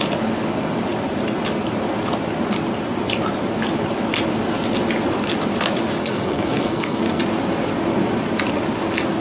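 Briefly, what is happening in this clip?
Close-up chewing and wet eating sounds of a man eating biryani with chicken curry by hand, with many short sharp clicks scattered throughout.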